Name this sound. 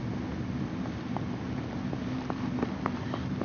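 background hum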